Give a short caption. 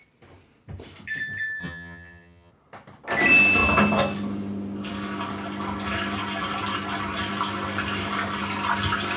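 Samsung front-loading washing machine in service mode: a few control-panel beeps.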